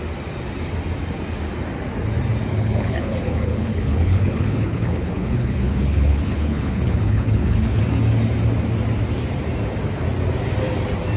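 Road vehicles passing close by on wet asphalt: engine hum and tyre noise swell about one and a half seconds in and stay strong through the middle as an SUV goes past, with a pickup truck coming by near the end.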